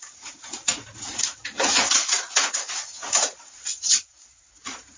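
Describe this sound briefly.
Thin wood wall paneling being pulled and torn off the studs by hand: a run of sharp cracks, snaps and knocks as the sheet bends and splits away from its nails.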